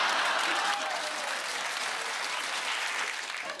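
Studio audience applauding and laughing, loudest at the start and gradually dying down.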